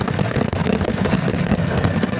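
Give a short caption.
Loud fireworks finale barrage: aerial shells bursting one after another.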